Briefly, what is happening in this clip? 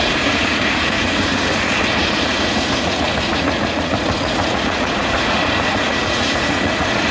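Fuji-Bell 204B-2 helicopter running on the ground after engine start: the Lycoming T53 turboshaft gives a steady high whine, and the turning two-blade main rotor adds a regular pulsing beat.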